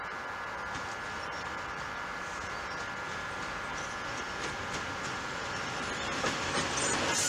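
2TE116K two-section diesel locomotive approaching, its steady running noise growing louder as it nears. In the last two seconds wheels click over rail joints, and just before the end the sound jumps sharply louder as the locomotive comes up close.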